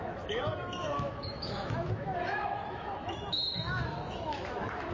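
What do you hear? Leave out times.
Basketball game play in a gym: the ball bouncing on the hardwood floor amid players' and spectators' shouts and chatter, all echoing in the hall.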